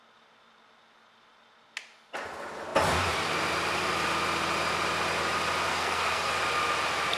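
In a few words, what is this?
motorcycle engine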